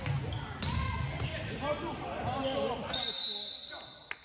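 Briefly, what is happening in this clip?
A basketball bouncing on a hardwood gym floor during play, amid indistinct shouting from players and spectators.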